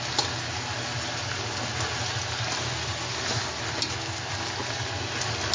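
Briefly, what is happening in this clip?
Leftover swimming crabs sizzling in oil in a wok as they are reheated and stirred with a plastic spatula. Several sharp clicks come from the shells knocking against the spatula and the wok.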